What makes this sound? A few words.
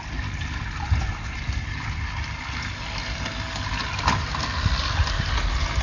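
water feature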